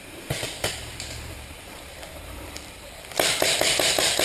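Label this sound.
paintball gun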